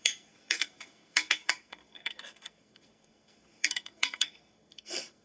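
Metal spoon clinking against a glass jar and drinking glasses while scooping strawberry pie filling, in several quick groups of sharp clinks, with a longer scrape near the end.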